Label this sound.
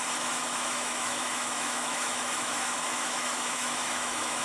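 hot air station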